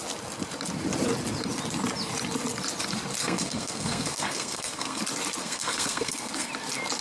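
Goats' hooves clip-clopping on asphalt as several goats walk together, a quick, irregular patter of taps. A faint steady hum runs underneath.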